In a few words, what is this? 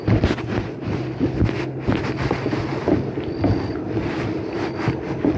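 boat knocks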